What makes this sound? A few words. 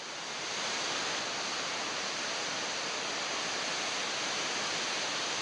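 ocean surf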